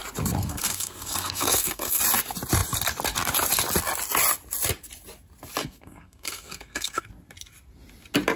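Clear plastic blister of a Hot Wheels die-cast car package being peeled and torn off its cardboard card: a dense run of crackling and tearing for about five seconds, then sparser clicks and crinkles.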